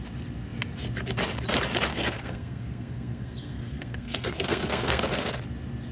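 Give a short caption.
A knife blade scraping down a ferrocerium rod, throwing sparks onto dry wood shavings to light them.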